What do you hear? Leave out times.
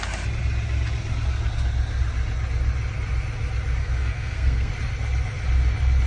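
Pickup truck engine and road noise heard from inside the cab while driving.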